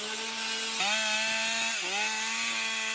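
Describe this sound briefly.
Stihl chainsaw running at full throttle, boring into the trunk and running out the back cut in felling a dead tree.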